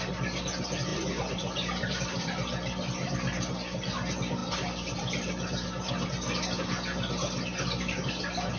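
Aquarium aeration running: a steady fizzing and bubbling of air bubbles rising through the water and breaking at the surface, over a low steady hum.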